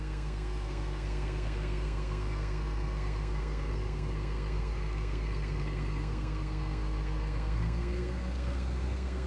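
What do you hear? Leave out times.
Komatsu PC210-8 excavator's six-cylinder diesel engine running, heard close up at the hydraulic pump compartment.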